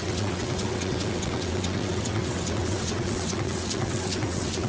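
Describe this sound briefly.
Heidelberg Speedmaster SM 74 four-colour sheetfed offset press running.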